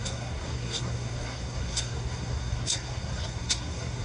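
Light metal clicks and ticks of small spinning-reel parts being handled and fitted together with a small tool, about six irregular clicks over a low steady hum.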